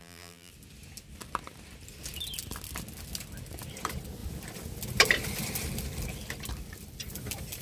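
Scattered light clicks and taps of ingredients being handled and set down in a wooden mortar, the loudest about four and a half seconds in, over a low steady rumble.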